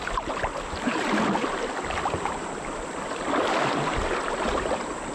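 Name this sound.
water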